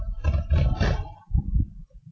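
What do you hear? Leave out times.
Handling noise from a camera carried against a hooded jacket: irregular rubbing and bumping of fabric on the microphone.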